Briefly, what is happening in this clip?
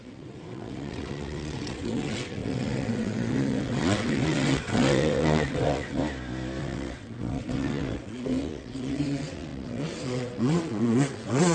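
Enduro dirt bike engines revving hard on a steep, loose hillclimb, the pitch rising and falling again and again as the riders work the throttle for grip.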